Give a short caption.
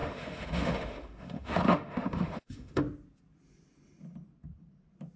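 Hands and pliers working an electrical cable against the tractor's plastic dash panel: scattered clicks and taps, with stretches of rubbing and scraping as the cable is pulled up through the opening.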